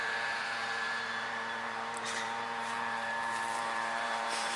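Steady mechanical hum with an even pitch and a hiss beneath it, with two brief rustles about two and a half seconds in and near the end.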